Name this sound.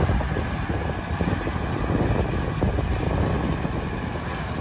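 tractor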